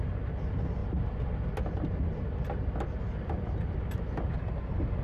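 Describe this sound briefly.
Heavy goods vehicle's engine running steadily, heard from inside the cab, with scattered sharp clicks and knocks from the cab and its load of rattling fittings.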